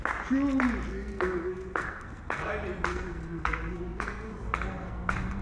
Berlin: Vermessungspunkt Friedel- / Pflügerstraße - Klangvermessung Kreuzkölln ::: 11.05.2013 ::: 03:08
11 May 2013, ~03:00